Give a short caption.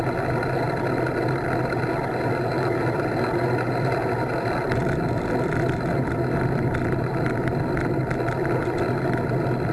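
Loud, steady wind noise buffeting a handlebar-mounted camera microphone on a road bike rolling fast downhill, mixed with tyre and road noise.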